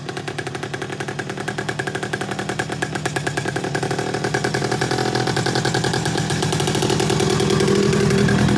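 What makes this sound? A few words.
vehicle engine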